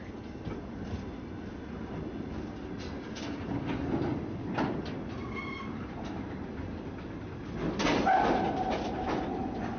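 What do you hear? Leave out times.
Freight train of rail tank wagons rolling past at close range, the wheels clicking over the rail joints in an uneven clickety-clack.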